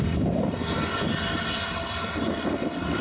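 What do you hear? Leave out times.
Claas Jaguar self-propelled forage harvester running under load while chopping grass and blowing it into a trailer, with the engine of the tractor pulling the trailer alongside.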